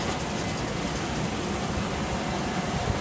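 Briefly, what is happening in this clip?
Case IH Axial-Flow 9240 combine harvester at work cutting grain: engine and threshing machinery running with a steady heavy rumble that grows louder as the machine comes close. A faint thin high whine comes in over the rumble in the later part.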